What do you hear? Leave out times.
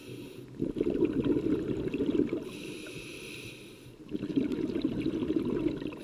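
Scuba diver breathing through a regulator underwater: a short hiss on each inhale.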